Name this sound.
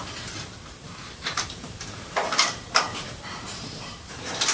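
clicks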